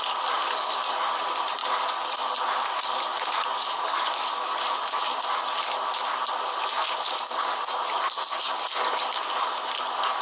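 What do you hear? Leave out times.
White cardstock paper parts being folded, pressed together and handled: a busy, irregular crisp rustling and crackling of the card, with light ticks and taps.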